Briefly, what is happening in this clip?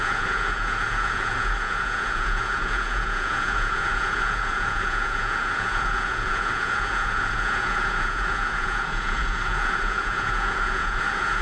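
Steady wind rush and engine drone heard from a camera mounted on a vehicle cruising at an even speed; the pitch holds level throughout, with no revving or gear changes.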